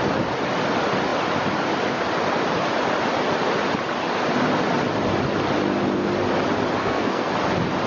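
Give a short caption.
White-water river rapids rushing steadily over and around boulders.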